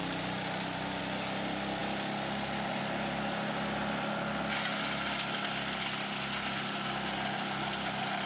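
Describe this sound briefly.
Towable wood chipper's engine running steadily with a slow, even low throb.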